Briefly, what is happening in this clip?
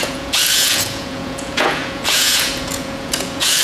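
Cordless power driver run in short bursts, spinning out the 12 mm bolts from the front of a Toyota A340 automatic transmission, with sharp clicks between runs.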